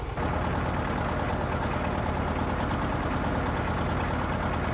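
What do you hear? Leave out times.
John Deere 730 Diesel's two-cylinder diesel engine running steadily as it pulls a culti-mulcher through the field. The sound grows as the tractor nears.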